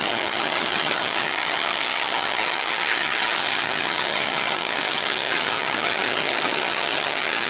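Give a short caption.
Twin CFM56-3 turbofan jet engines of a Boeing 737-300 at climb-out thrust just after takeoff, heard from the ground as a steady, even jet noise that neither rises nor falls.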